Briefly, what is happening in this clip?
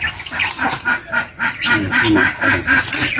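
Fish being scaled against a boti's fixed curved blade.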